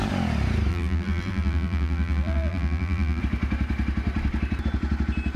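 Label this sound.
motorcycle engine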